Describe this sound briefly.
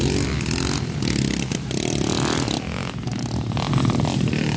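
Motocross dirt bike engines running and revving during a race, growing louder and softer several times.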